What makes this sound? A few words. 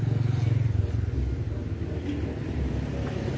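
road traffic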